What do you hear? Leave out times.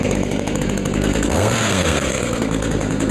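Echo HC-150 hedge trimmer's small two-stroke engine running just after a cold start, revved up and down repeatedly.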